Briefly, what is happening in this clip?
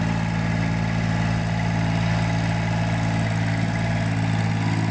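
The Kubota 905 three-cylinder diesel engine of an Allmand TLB225 backhoe loader running steadily at an even speed as the machine drives slowly across pavement.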